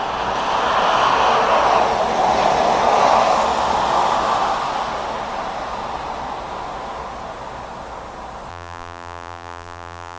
Goss - Grove, Boulder, CO, USA - Bedroom Window